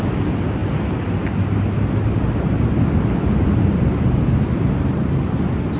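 Steady low rumble of surf and wind at the shore, with a few faint high chirps near the end.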